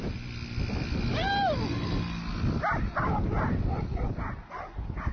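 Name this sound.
dog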